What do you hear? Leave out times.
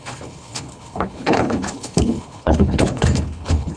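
Handling noise in a small boat: clunks of feet and gear against the hull, with scraping and rustling of branches and hoop netting.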